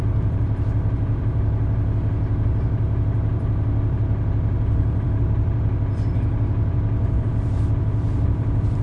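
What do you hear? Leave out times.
Cummins ISL diesel engine of a New Flyer D40LF transit bus idling steadily, heard from inside the cabin.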